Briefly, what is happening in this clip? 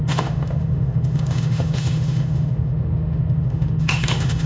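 Rustling and crinkling of honeycomb paper packaging and handling of a plastic hand-cream tube, in a few short bursts.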